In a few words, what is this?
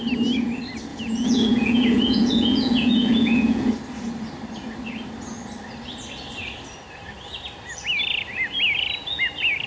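songbird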